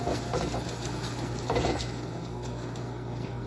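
Drained, boiled basmati rice tipped out of a pot onto the chicken layer in a cooking pot: a soft patter with a couple of light knocks in the first two seconds, over a low steady hum.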